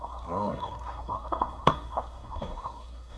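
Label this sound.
stir stick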